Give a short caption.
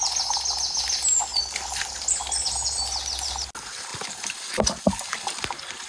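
Small birds singing in woodland.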